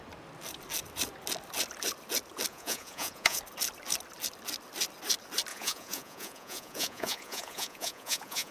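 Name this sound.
water splashing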